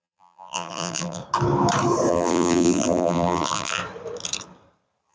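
Small metal hardware rattling, clinking and scraping as it is handled, with several sharp clicks.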